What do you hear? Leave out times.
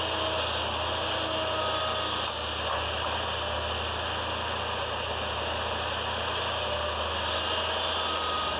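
Ecolog 688E forestry harvester's diesel engine running steadily, with a faint whine that rises and falls as the crane and harvester head work.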